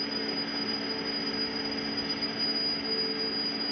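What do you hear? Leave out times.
Mori Seiki MV-40 CNC vertical milling machine running: a high spindle whine holds steady.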